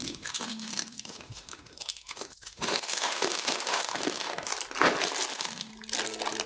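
Small clear zip-lock plastic bags full of enamel pins crinkling and rustling as they are rummaged through and lifted, heaviest from a little under halfway through.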